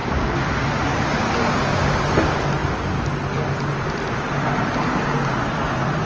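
Steady road traffic and vehicle engine noise with a low hum, and a light click about two seconds in.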